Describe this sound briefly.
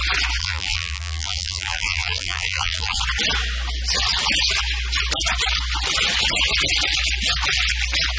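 A man lecturing in Urdu, his voice thin-sounding, over a steady low hum.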